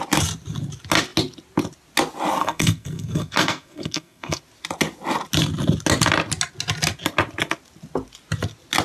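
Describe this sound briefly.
A fingerboard being ridden over a wooden desk and a small ledge: many sharp clacks as the tiny board pops and lands, with short stretches of wheels rolling and trucks scraping in between.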